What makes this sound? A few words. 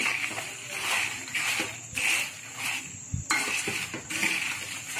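food stirring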